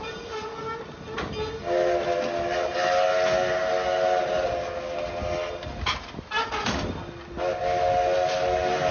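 Steam whistle of a 1925 Alco 2-6-2 logging locomotive sounding two long blasts, each a chord of several pitches: the first starts about one and a half seconds in, the second about seven seconds in. Between the blasts, passenger cars rumble and clack past on the rails.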